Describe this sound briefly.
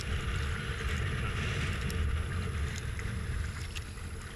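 Kayak being paddled: the paddle blades dip and splash and water washes along the hull, with wind rumbling on the microphone.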